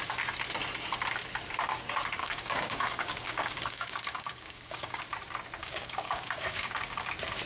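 Chicken wings deep-frying in a pot of hot oil, a continuous crackling sizzle, while a metal strainer spoon scoops wings out of the pot.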